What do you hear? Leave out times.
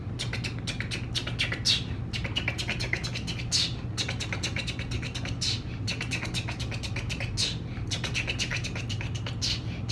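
A child making a continuous rattling noise with his mouth.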